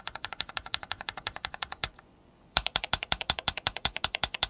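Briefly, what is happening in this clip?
Linear mechanical keyboard switches under clear plastic keycaps, pressed rapidly so they clack as they bottom out and spring back. The switches are a Gateron Milky Yellow and KTT Mint, Kang White, Strawberry, Red Wine, Grapefruit, Peach and Sea Salt.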